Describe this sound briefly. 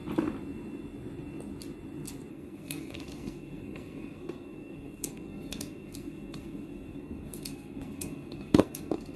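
Scattered small clicks and light knocks of vegetables and utensils being handled, over a low steady hum.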